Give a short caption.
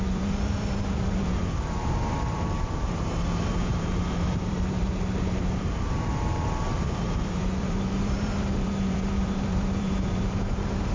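FPV drone's electric motors and propellers whining.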